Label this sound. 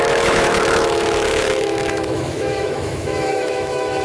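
train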